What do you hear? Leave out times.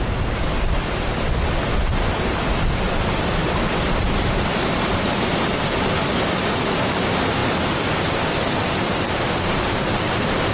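Wind blowing across the microphone: a steady loud rush of noise with low buffeting gusts now and then.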